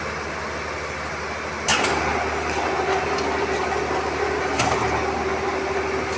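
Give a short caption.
Electric rebar bending machine running with a steady motor hum, going through two bending cycles as it bends a bundle of steel bars. Each cycle starts with a sharp clunk.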